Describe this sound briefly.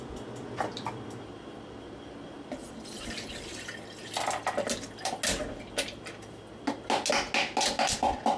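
Kitchen faucet running into a stainless steel pot in a stainless steel sink.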